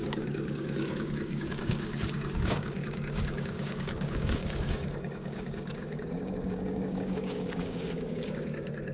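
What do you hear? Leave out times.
Simulated engine sound from an RC crawler's Sense Dual ESS sound kit, running as a steady low engine note through the truck's small speaker.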